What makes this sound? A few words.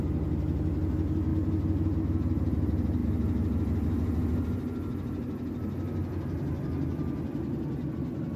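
locomotive engine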